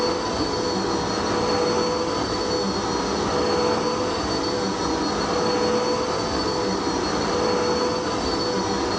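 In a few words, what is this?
vacuum cleaner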